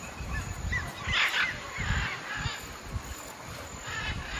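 Short honking animal calls in two clusters, about one and a half seconds in and again near the end, over the low sloshing of water as men wade through a muddy pond.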